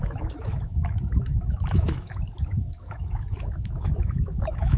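Kayak paddle blades dipping into calm water and dripping, a few splashy strokes, over a steady low rumble of wind on the microphone.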